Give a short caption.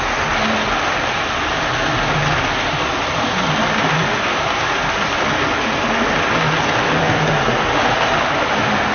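Model freight trains running on a layout's track: a steady rolling rattle of small wheels on the rails, with no distinct knocks or changes.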